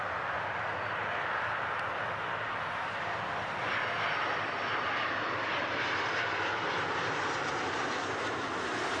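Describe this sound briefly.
Jet engines of an Air Canada Airbus A330-300 on final approach, passing low overhead.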